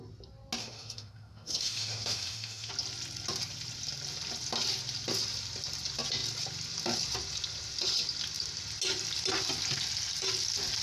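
Sliced onions dropped into hot oil in a non-stick kadhai begin sizzling about two seconds in, with a spatula scraping and knocking against the pan as they are stirred.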